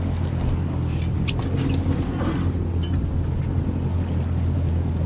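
Boat's outboard motor running steadily at low speed, a low even hum. A few short sharp clicks come in quick succession about a second in.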